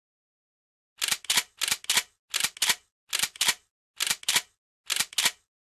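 Sharp clicks in pairs, seven pairs in all, starting a little over a second in and coming about every three-quarters of a second, the two clicks of each pair about a third of a second apart.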